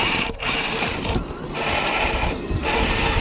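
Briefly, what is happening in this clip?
Electric drive motor and gearbox of a radio-controlled scale Tatra T813 truck whirring as it crawls over rocks. The motor stops and starts again several times with brief pauses as the throttle is worked.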